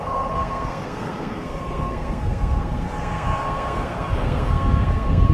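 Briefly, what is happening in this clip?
ATR twin-turboprop airliner approaching to land: a steady high whine from its engines and propellers over a low rumble, both growing louder as it comes closer.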